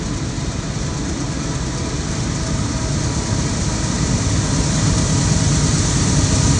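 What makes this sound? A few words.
freight train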